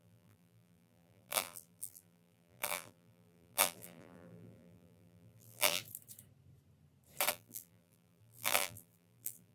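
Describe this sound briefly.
Australian $1 coins clinking against each other as they are handled.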